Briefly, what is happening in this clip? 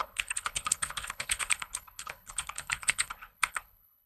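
Typing on a computer keyboard in quick runs of keystrokes.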